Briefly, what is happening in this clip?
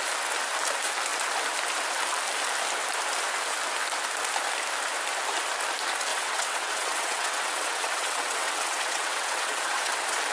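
Steady rainfall.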